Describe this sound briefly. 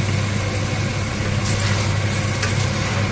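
Rice and chicken sizzling as they sauté in a stainless steel pot, stirred with a wooden spatula that scrapes now and then, over a steady low hum.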